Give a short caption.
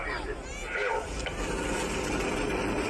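Outdoor crowd of many people talking at once, a steady murmur of overlapping voices over a constant low rumble.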